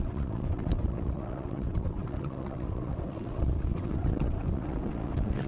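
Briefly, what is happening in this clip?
Wind rushing over an action-camera microphone, with two short, steady horn-like tones.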